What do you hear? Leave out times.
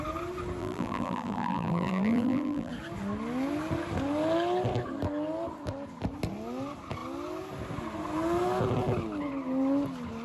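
Drift car engine revving up and down over and over as the car slides, with tyres squealing and spinning.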